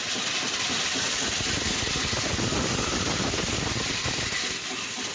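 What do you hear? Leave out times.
Homemade Stirling engine running steadily under load from a friction dynamometer brake on its flywheel, its moving parts making a fast, even clatter.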